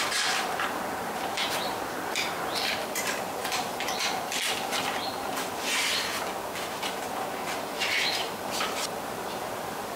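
Paper pages of a notebook being leafed through: quiet, short rustles and flicks at irregular intervals as the pages are turned.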